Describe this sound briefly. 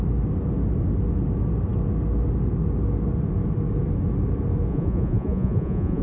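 Steady cabin drone inside an Airbus A320-214 in flight: engine and airflow noise as a dense low rumble with a constant hum on top, unchanging throughout.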